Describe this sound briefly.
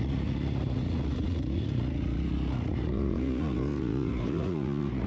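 Yamaha 450 four-stroke motocross bike's single-cylinder engine running hard under the rider, revving up and dropping back again and again as the throttle opens and closes and the gears change.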